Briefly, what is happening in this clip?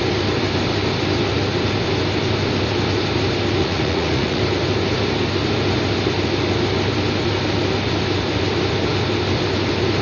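Diesel locomotive idling steadily at a standstill, a constant low hum.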